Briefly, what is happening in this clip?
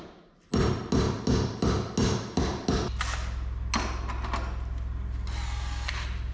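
A workshop power tool's motor running steadily, with a quick string of sharp knocks before it starts and a few single knocks while it runs.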